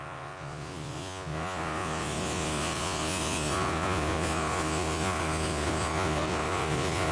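Diesel engine of the Botchan Ressha replica steam locomotive running under load as the street tram moves along, a steady low hum that grows louder about halfway through.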